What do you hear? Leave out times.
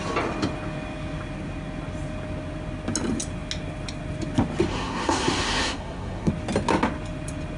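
Kitchen handling noises.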